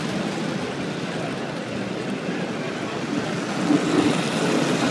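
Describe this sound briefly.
American Flyer S gauge model trains rolling along the track, a steady rumble of wheels on rail.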